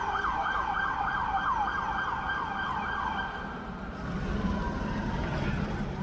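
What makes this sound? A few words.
siren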